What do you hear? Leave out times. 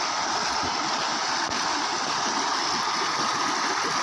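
Muddy floodwater rushing and gurgling across a flooded field, a steady rushing noise.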